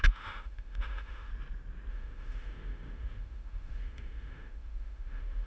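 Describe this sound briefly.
Climbing rope and harness gear handled close to a head-mounted camera.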